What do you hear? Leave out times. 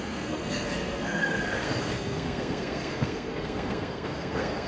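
Swiss double-deck IC2000 passenger train rolling over the points, a steady rumble of wheels with some clatter.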